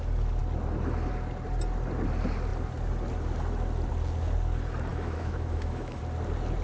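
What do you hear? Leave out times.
Small outboard motor running steadily at trolling speed, a steady low hum, with water washing around the hull and wind on the microphone.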